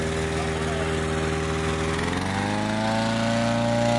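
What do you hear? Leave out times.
Petrol-engined balloon inflator fan running and blowing cold air into a hot-air balloon envelope.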